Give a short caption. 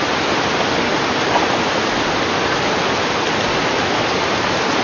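Steady rain falling through a forest, an even hiss of drops on leaves and ground, with a few sharper single drop ticks scattered through.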